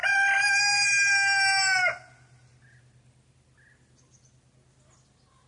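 A rooster crowing once, a single loud crow of about two seconds held on one pitch that dips slightly as it ends.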